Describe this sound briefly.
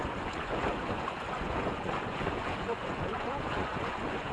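Water rushing and splashing past the hulls of a Reynolds 21 sailing catamaran under way, mixed with wind buffeting the microphone.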